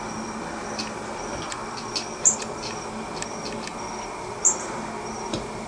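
Crickets and other insects chirping steadily in a field in the evening, with a couple of short, sharp high chirps standing out about two seconds apart and a few faint clicks.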